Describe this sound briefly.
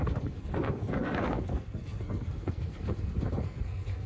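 Wind gusting across the microphone on a ferry's open outer deck, in uneven surges over a steady low rumble from the moving ferry.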